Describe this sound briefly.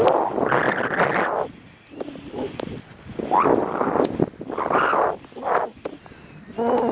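Skiing or snowboarding down through deep powder snow.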